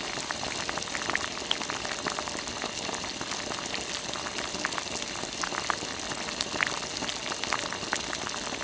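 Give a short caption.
Spicy red braising broth boiling hard in a pot of gizzard shad, a steady bubbling with many small pops and crackles.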